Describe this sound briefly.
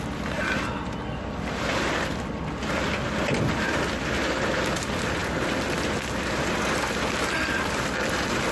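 Wood mulch sliding and spilling off the back of a pickup bed as a hand-cranked truck bed unloader pulls the load out, a steady crackly rustle.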